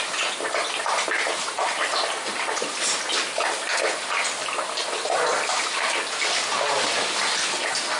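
Several Great Dane puppies lapping and chewing food from shared bowls: a busy run of irregular wet smacks and clicks.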